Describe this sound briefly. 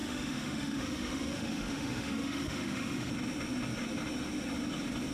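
Electric motor running a buffing wheel steadily.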